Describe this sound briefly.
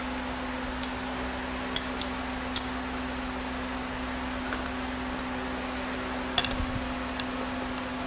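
Scattered light metallic clicks of snap-ring pliers working at a snap ring in an automatic transmission clutch drum, the worn pliers failing to grip, over a steady hum.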